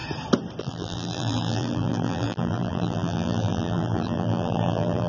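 A couple of light clicks, then a steady mechanical hum with a low drone that starts about half a second in and keeps going.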